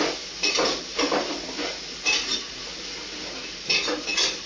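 Sliced onions sizzling in coconut oil in a pressure cooker while a spoon stirs and scrapes the pot, about two strokes a second. There are a few sharper clinks near the end.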